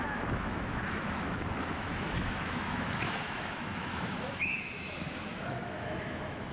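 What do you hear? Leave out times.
Ice hockey play: skate blades cutting and scraping the ice, with thuds and clacks of sticks and puck and players' shouts.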